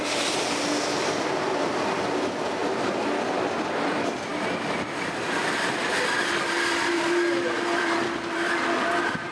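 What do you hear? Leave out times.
TGV high-speed trainset running past close along the platform: a steady rush of wheels on rail with clickety-clack over the rail joints.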